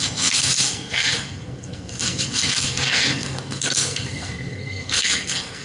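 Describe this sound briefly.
Small knife slicing through a red onion and tapping onto a chopping board.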